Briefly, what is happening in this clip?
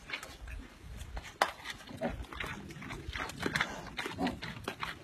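A pig grunting in short, repeated bursts while feeding, with irregular clicks and smacks of eating.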